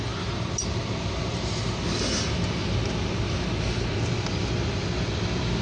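Steady mechanical hum of air-conditioning equipment running, with a single light click about half a second in.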